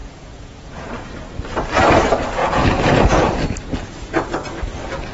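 A 1968 Ford Torino's plastic centre console and chrome shifter plate being handled: the console is turned over and the plate set into it with rubbing and scraping, then a few light clicks near the end as the plate with its new spring clips is pressed into place.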